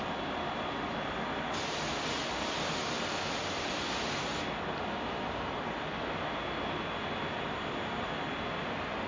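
MultiCam 1000 CNC router running with a steady machine noise from its vacuum hold-down blower and spindle. About one and a half seconds in, a hiss of air joins it for about three seconds and then cuts off.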